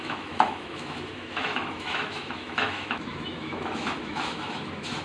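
Wooden spatula stirring vermicelli and chopped nuts roasting in ghee in a kadai: irregular scrapes and knocks against the pan, with one sharp knock just under half a second in.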